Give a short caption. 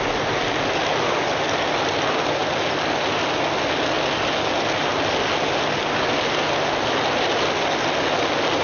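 Long G scale model freight train rolling past close by.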